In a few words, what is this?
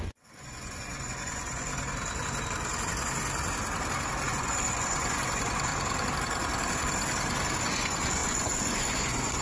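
model steam locomotive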